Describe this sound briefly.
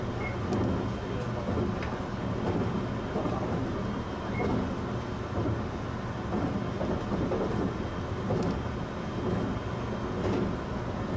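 Taiwan Railway EMU700 electric multiple unit running, heard inside the passenger car.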